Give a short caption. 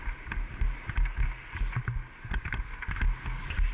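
Wind buffeting the microphone as a low rumble, over a steady hiss and scrape of edges carving packed snow on a fast downhill run.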